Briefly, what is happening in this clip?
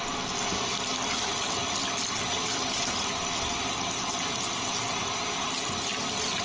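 Handheld bathtub shower running steadily, water spraying over a dog's wet coat and splashing into the tub.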